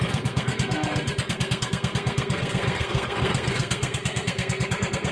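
Outrigger boat's engine running steadily under way, an even fast putter of about ten beats a second.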